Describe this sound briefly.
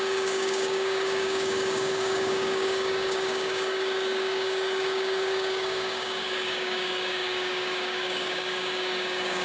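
A few sharp knocks and clicks at a Defiant deadbolt.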